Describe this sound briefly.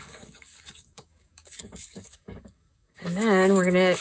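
Cardstock being cut at the corners and handled: a string of short, soft scratching and rustling sounds.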